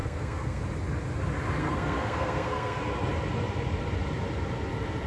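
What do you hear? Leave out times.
DART 8500-series electric multiple unit running into the station and slowing, its wheels and motors rumbling.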